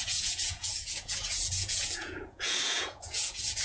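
A cloth wiping and rubbing over the aluminium palm rest and empty trackpad bay of a MacBook Pro, a run of quick scrubbing strokes. About two and a half seconds in comes one louder, brief rustle.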